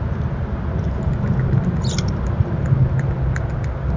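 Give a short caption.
Outdoor ambience: a steady low rumble with faint, short, high chirps now and then.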